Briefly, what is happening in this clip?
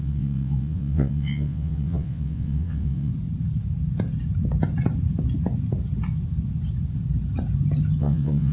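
A vehicle driving on a dirt mountain road, heard from inside the cabin: a steady low rumble with scattered small clicks and knocks.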